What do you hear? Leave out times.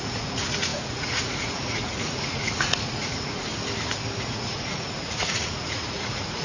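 Steady high-pitched insect chirring, two constant tones layered over each other, with scattered light clicks throughout.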